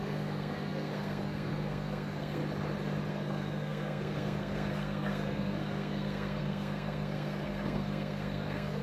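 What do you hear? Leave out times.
Steady hum of aquarium equipment, an air pump and filter running, over the hiss of bubbling water.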